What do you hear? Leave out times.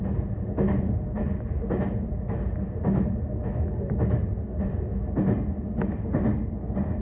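Meitetsu electric train running along single track, heard from inside the leading car: a steady low rumble and hum, with frequent clicks of the wheels over the rail joints.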